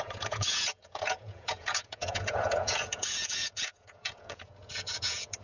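Workshop handling noises: irregular clicks, clinks and short scraping bursts from tools and metal parts, coming in stops and starts.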